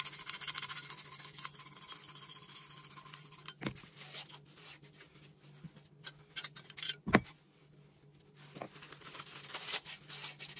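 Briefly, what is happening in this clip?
Hand cleaning of small gun parts: a brush scrubbing and rubbing on metal, with a few sharp knocks of parts on the bench.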